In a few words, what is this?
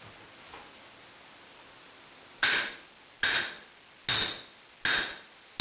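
power drill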